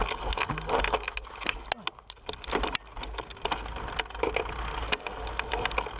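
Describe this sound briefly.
Mountain bike ridden over a rough, rocky dirt trail, heard from a camera mounted on the rider: wind buffeting the microphone with a steady rumble, and tyres on dirt and rock with a constant rapid rattle and clatter of the bike over the stones.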